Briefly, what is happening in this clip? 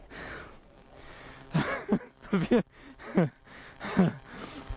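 A man laughing hard in wheezing bursts, gasping for breath between them.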